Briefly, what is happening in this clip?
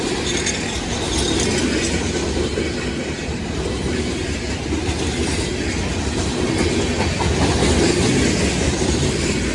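Freight train of boxcars and lumber-loaded centerbeam flatcars rolling past close by: a steady rumble and clatter of steel wheels on the rails.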